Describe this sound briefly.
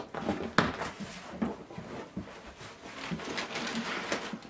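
Cardboard box being opened and unpacked: flaps pulled open with knocks of cardboard.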